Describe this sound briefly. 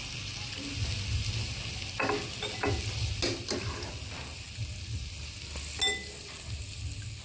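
A metal ladle scooping vegetable soup with fish balls from an aluminium pot and serving it into a bowl, clinking sharply against pot and bowl many times over a steady hiss.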